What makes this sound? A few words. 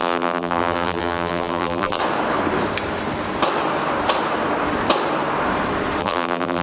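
shooting range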